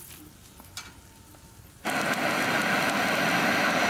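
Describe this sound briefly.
Cow feet being singed: open fire crackling under the grill.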